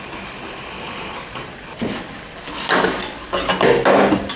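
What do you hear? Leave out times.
Steel rule and craft knife being lifted off veneer on a wooden chest top and handled.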